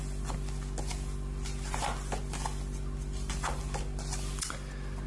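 Pages of a paper comic booklet being turned and handled: soft rustles and light taps, the sharpest a little before the end, over a faint steady hum.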